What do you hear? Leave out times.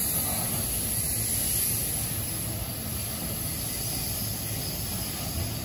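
Autorack freight cars rolling past: the steady rumble and clatter of steel wheels on the rails.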